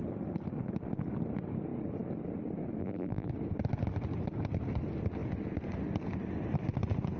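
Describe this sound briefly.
A fireworks display: a continuous run of bangs and crackling pops over a steady rumble.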